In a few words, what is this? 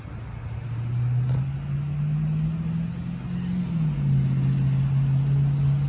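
rumble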